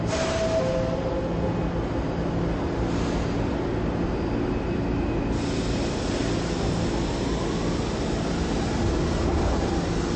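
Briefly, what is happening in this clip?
New York City Subway B train standing at the platform.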